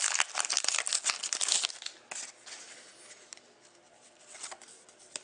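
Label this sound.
card pack wrapper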